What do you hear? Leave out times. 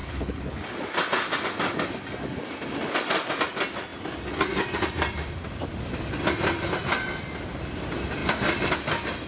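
Freight train rolling past, its wheels clicking steadily over the rail joints.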